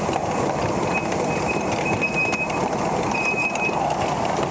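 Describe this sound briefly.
Miniature steam locomotive running along its track, heard from on board: a steady running noise with fine rapid ticking from the wheels on the rail joints.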